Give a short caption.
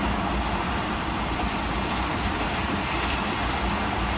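Freight train of loaded ethanol tank cars rolling steadily past: a continuous rumble of wheels on rail.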